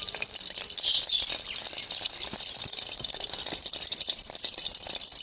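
A hand squishing and kneading wet egg pakora batter in a steel bowl: soft wet squelches with many small irregular clicks.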